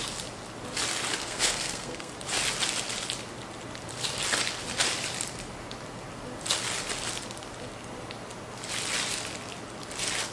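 Disposable plastic food-prep gloves crinkling and rustling as hands knead and stretch sticky glutinous-rice mochi dough, in short irregular bursts about every second or two.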